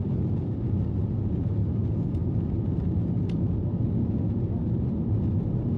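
Steady low rumble of a jet airliner's engines and rushing air, heard from inside the passenger cabin during takeoff and the initial climb.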